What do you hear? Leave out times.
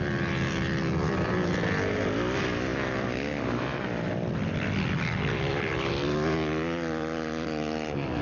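Several motorcycle engines revving up and down over and over, their pitch rising and falling as the bikes accelerate and slide through turns on ice.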